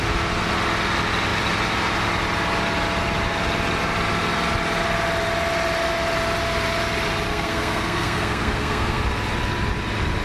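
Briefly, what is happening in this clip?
Big farm tractor engines running steadily under load while pulling plows.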